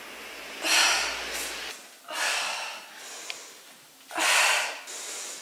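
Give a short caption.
A woman breathing hard through an intense workout.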